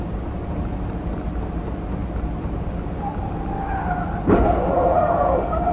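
Low road and engine rumble heard from inside a car, then tyres squeal for about a second and a sudden loud bang about four and a half seconds in, with the squealing carrying on briefly after it.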